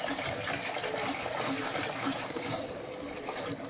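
Water pouring in a steady stream from a plastic jug into a stainless steel basin of rice, filling it to wash the rice.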